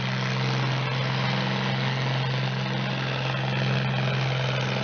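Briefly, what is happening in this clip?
Red International Harvester farm tractor's engine running hard under full load as it drags a weight-transfer sled, a steady, deep drone held at full power.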